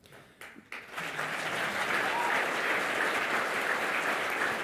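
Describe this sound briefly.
Audience applauding: a few scattered claps.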